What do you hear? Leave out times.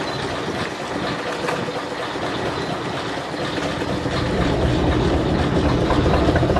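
A boat's engine running steadily, heard from on board.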